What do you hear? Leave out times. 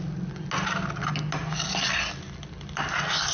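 A ladle stirring and scraping a thick, drying almond-sugar paste around a pan in repeated strokes.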